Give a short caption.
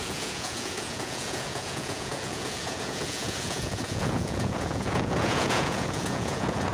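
A passenger train running at speed, heard from an open coach door: wheels clattering over the rails and air rushing past.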